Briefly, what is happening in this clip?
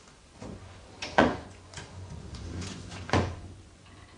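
Hollow-panel bifold closet doors being pulled open by their knobs and pushed shut several times. The panels rumble along the track and fold with a handful of knocks and thumps.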